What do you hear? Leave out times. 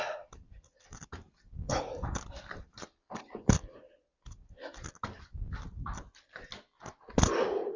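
A person doing burpees on a gym floor mat: irregular thumps and scuffs as hands and feet hit the floor and the jumps land, with a few sharp thuds, and hard breathing between them.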